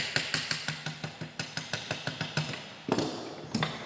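Quick hammer blows on a thin galvanized iron sheet clamped in a bench vise, about six a second, folding over the sheet's edge. A couple of heavier blows come near the end.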